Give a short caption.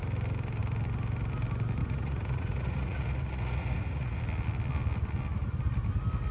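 A motor vehicle's engine running steadily, a low even rumble with no change in pace.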